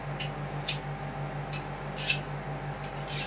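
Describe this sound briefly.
Metal spatulas tapping and scraping on the cold plate of an ice cream roll machine: about ten short, sharp strokes.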